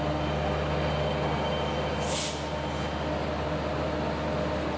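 Metrolink F125 diesel locomotive's Caterpillar V20 engine running steadily under power as it pushes its train out of the station, with a low even drone. A short hiss comes about two seconds in.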